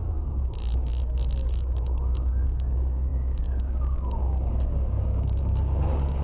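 A car driving, with a steady low road and engine rumble as a dashcam records it from inside. Short clicks and crackles come through, and a faint wailing tone rises and falls once in the middle.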